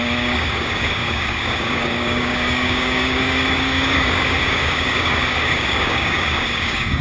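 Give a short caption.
Two-stroke enduro motorcycle being ridden at speed. The engine note climbs and drops several times, as at gear changes, over a steady wind rush on a helmet-mounted camera.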